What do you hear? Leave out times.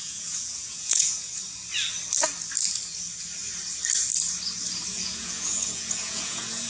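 Short high-pitched animal chirps and squeaks scattered irregularly.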